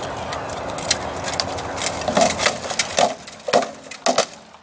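Rattan swords striking shields in armoured sword-and-shield combat: sharp wooden knocks, a few faint ones in the first half, then a quick run of about five louder blows in the second half.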